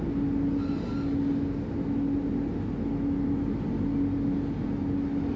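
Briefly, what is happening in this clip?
LRT Jabodebek light-rail train running along the line, heard from inside the passenger car: a steady low hum over running noise.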